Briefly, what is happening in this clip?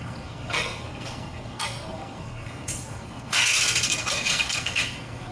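Steel barbell and weight plates clinking and clanking: several sharp clinks.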